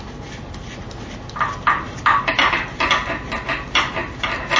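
Metal dipstick tube and its bracket clinking against the engine's front cover as they are worked into place on a VK45DE V8. It comes as a run of quick, irregular light clicks starting about one and a half seconds in.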